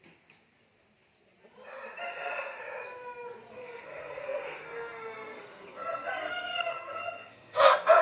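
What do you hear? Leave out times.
Game roosters crowing.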